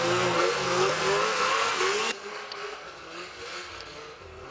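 Arctic Cat F7 snowmobile's two-stroke engine revving up and down as it passes close by. About halfway through the sound drops abruptly to a fainter snowmobile engine farther off.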